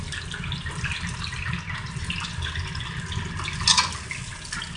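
Hot oil in a deep fryer sizzling and crackling steadily around a deep-fried soy sauce Cornish game hen, with one sharp metal clink about four seconds in as tongs take hold of the hen in the wire fry basket.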